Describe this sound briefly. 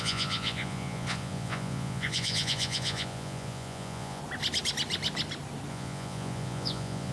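Birds calling: short high chirps and whistles.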